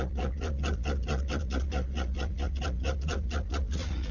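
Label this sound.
pen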